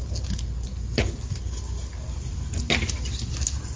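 Two sharp clicks about a second and a half apart, with a few fainter ticks, over a faint low rumble: a knife tapping a plate while food is sliced on it.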